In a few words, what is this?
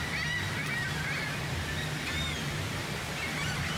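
gull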